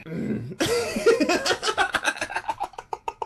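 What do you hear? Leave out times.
A man laughing hard with a hand over his mouth.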